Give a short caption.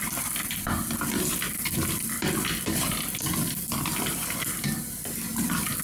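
Peanuts, walnut pieces and almond slivers sizzling in a stainless steel frying pan, stirred with a nylon spatula.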